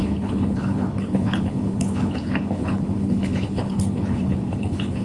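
Close-up eating sounds: a mouthful of noodles being chewed, with many small wet mouth clicks, over a steady low hum.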